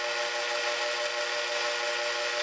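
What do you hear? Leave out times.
South Bend Model A lathe running while a boring tool cuts a counterbore into a large nut: a steady, unbroken whine of several high ringing tones over a hiss. It starts suddenly.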